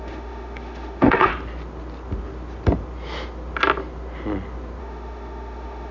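Tarot cards handled and laid on a table: two sharp slaps about a second in, then a few lighter taps and clicks, over a low steady hum.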